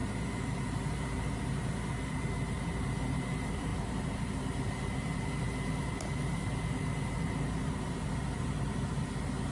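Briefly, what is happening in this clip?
Boom truck's engine running steadily, driving the hydraulic crane as it lifts a bundle of drywall.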